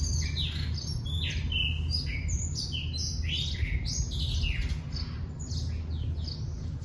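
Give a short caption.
Small birds chirping busily, many quick short calls overlapping, over a low steady hum.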